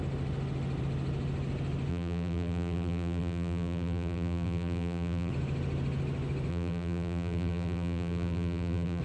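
Helicopter in flight, heard from inside the cabin: a loud, steady drone with a strong low hum that holds unchanged throughout.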